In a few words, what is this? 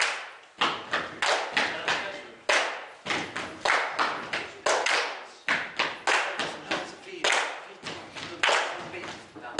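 hand clapping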